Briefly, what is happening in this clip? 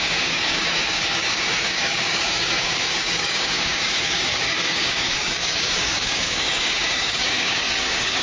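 Vertical band sawmill running steadily as its blade saws along a large teak log.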